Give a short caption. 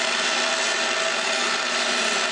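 MIG welding arc on cast aluminum, running Rockmount Neptune 0.047 aluminum wire: a steady loud hiss and crackle.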